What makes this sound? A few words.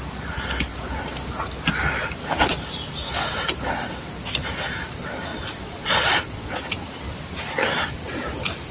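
insect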